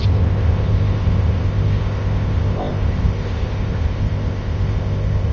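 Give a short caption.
Dennis Trident double-decker bus engine running steadily under way, a low drone.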